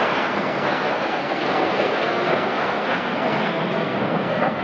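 Four F/A-18 Hornet fighters in a low formation pass, their twin turbofan jet engines giving loud, steady jet noise that swells at the start.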